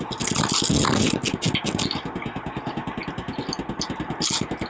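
Eating utensil scraping and clinking against a container of butter chicken and rice, busiest in the first two seconds, then quieter small clicks, with a short rustle about four and a half seconds in.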